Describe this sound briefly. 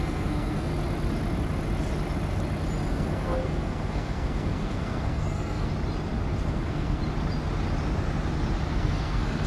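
Large Polferries car ferry's engines running with a steady low rumble and hum as the ship moves slowly past the quay.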